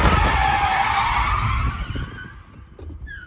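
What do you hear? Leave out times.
Tires of an Infiniti G35 coupe squealing through a spin, with the engine running hard underneath.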